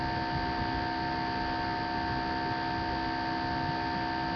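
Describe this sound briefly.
Steady electrical hum and hiss from a webcam's recording chain, with several fixed whining tones that never change; no other sound is heard.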